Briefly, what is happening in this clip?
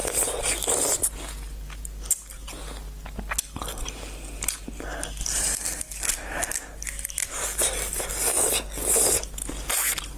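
Close-miked biting and chewing of firm, juicy fruit, a run of crunchy bites and wet chews.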